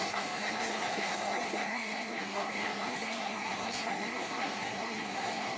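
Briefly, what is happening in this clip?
Samsung WF8804RPA front-loading washing machine in its intermediate 550 rpm spin, drum spinning steadily with a constant motor hum and a few faint clicks. The spin runs without a suds lock.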